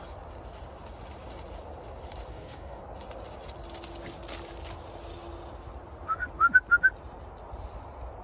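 Dry sticks and brush rustling and crackling as a working cocker spaniel puppy pushes through a stick pile. A little past halfway comes a quick run of about five short, high, rising chirps, the loudest sound here.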